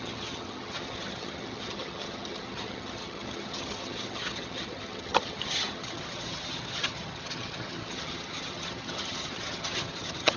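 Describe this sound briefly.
Gimbap being rolled by hand on a bamboo mat: a few sharp clicks and taps from the bamboo slats and plastic-gloved hands, over a steady hiss and low hum of kitchen background.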